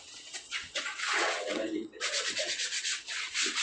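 Gloved hand rubbing and scraping over the rubber tread of a worn truck tyre: a run of rough, hissy strokes, thickest in the second half.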